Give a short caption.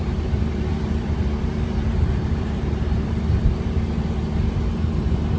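Engine hum and road noise of an FSO Polonez, heard from inside its cabin while it cruises at a steady speed, with no revving or gear changes.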